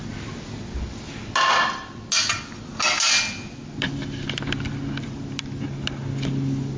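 A plate and fork clattering on a tabletop as the plate is set down: two sharp clatters about one and a half and three seconds in, then a few light clinks. A low steady hum comes in about halfway.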